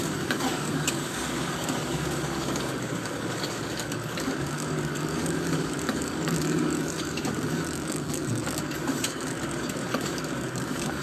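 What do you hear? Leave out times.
Land Rover Defender's engine running and pulling over rough, muddy ground, heard from inside the cab, its note rising and falling.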